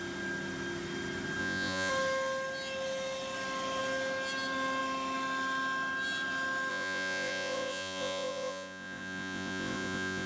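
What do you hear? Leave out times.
Techno HD CNC router's spindle running with its bit cutting a wood panel, with dust extraction drawing through the hose at the cutter head. It is a steady, loud machine whine with several held tones.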